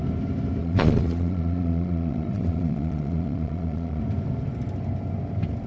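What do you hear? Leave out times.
Interior of an MCI D4500CL coach under way: its Caterpillar C13 ACERT diesel engine and road rumble run steadily with a steady whine over them.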